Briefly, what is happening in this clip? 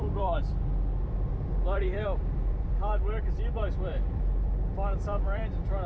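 Steady engine and tyre drone inside the cab of a V8 Land Cruiser running on a gravel road. Indistinct voices from recorded dialogue playing in the cab sound over it on and off.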